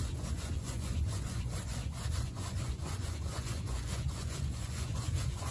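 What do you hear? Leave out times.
Main water shutoff gate valve being turned closed by its handwheel: faint, continuous rubbing and scraping from the wheel and stem as it turns, over a low steady rumble.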